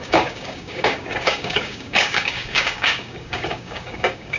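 Box and packet of jelly powder being opened by hand: an irregular run of short crinkles and clicks from the packaging.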